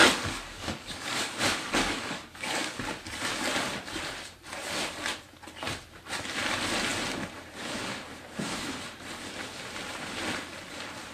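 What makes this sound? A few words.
fabric rustling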